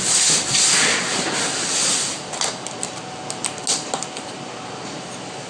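Handling noise: soft rustling for about two seconds as the quadcopter and gear are picked up and moved, followed by a few light plastic clicks.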